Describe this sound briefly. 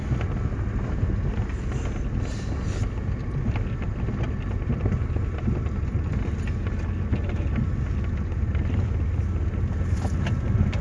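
Vehicle engine and tyres heard from inside the cab while driving on a sandy dirt track: a steady low drone with occasional knocks and rattles.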